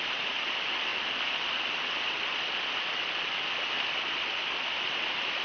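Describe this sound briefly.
Steady rush of flowing river water, an even hiss with no separate splashes or other events.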